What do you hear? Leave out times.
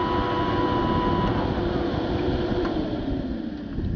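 Desert off-road race car running on a dirt road, heard from inside the cab.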